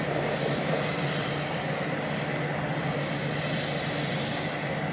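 Steady room tone: an air-conditioner's low hum and even hiss, with two faint, soft swells of hiss about half a second in and around four seconds.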